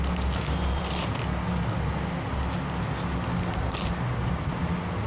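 Pages rustling and crackling in a few short bursts as they are leafed through, the loudest about four seconds in, over a steady low hum.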